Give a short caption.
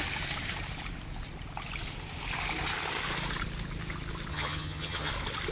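Water splashing and sloshing as a cast net holding fish is hauled through shallow water at the bank, over a steady hiss.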